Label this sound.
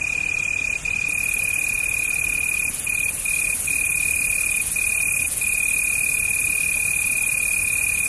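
cricket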